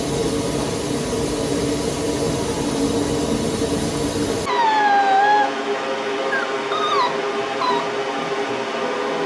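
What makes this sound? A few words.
dog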